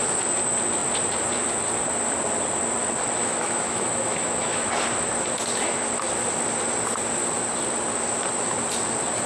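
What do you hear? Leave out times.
Insects droning steadily at one high pitch, with a few faint ticks scattered through.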